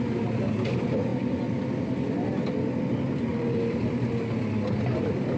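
Excavator engine running steadily as its bucket digs into the earth bank, with a few short knocks about a second in and twice near the end.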